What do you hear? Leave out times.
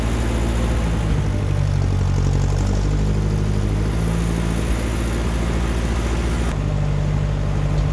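1955 Ferguson TO35 tractor's four-cylinder gasoline engine running steadily.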